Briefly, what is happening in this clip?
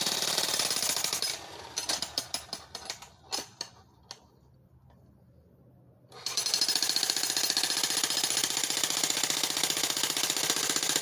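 Corded electric jackhammer breaking rock, a rapid, steady hammering.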